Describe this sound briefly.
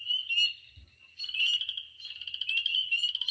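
A chorus of many frogs calling together, a dense high-pitched mass of overlapping pulsed calls that never lets up.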